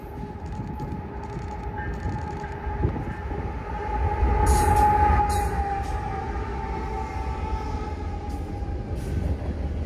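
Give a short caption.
Freight train passing.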